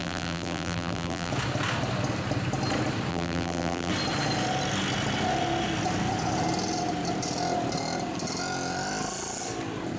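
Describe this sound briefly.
Street traffic close by.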